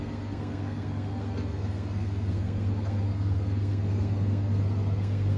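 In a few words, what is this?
refrigerator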